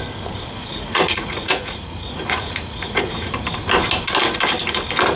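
Light metal clicks and clinks as an aluminium footpeg brace, its bracket and bolts are handled and fitted by hand. The clicks come in clusters: a few at the start, a couple around a second in, and a quick run of them near the end, over a steady high hiss.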